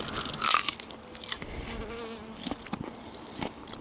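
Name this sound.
tomatillo bite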